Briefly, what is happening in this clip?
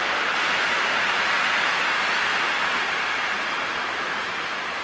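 A train rolling past.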